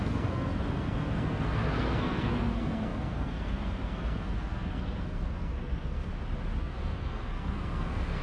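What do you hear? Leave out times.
Road traffic: cars, motor scooters and trucks passing over a steady low rumble.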